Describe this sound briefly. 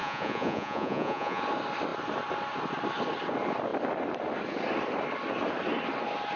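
Diesel locomotive engine drone as Metra MP36 425 pulls its train away, fading gradually, with a steady whine running through it and scattered knocks from the moving train.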